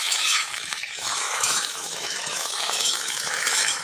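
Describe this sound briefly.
Chopped okra sizzling in hot mustard oil in a black iron kadai, stirred with a flat metal spatula that scrapes against the pan.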